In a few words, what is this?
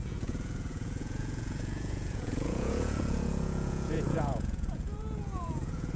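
motorcycle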